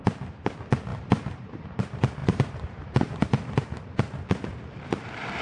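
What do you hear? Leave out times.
Aerial fireworks shells bursting in quick succession.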